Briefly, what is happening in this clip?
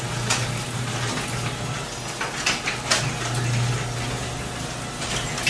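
Electric garage door opener running as the garage door closes: a steady motor hum with a few clicks and rattles from the door coming down.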